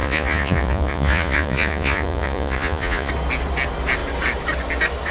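A flock of mallard ducks quacking, many short quacks coming several a second and overlapping.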